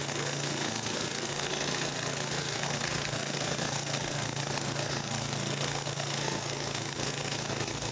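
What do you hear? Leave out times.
Freshly rebuilt MTD 10 HP two-stage snowblower running under load, its single-cylinder engine running steadily while the auger and impeller chew through compacted snow and throw it from the chute. The engine note shifts slightly a few times as the load changes.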